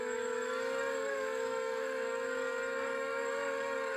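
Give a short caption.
FPV quadcopter's electric motors whining through the onboard camera's microphone, the pitch wavering up and down as the throttle changes.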